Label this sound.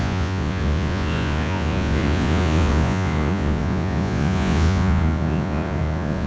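vehicle engine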